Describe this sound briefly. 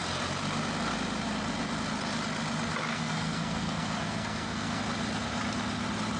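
Sturmgeschütz assault gun's engine running as the tracked vehicle pulls away.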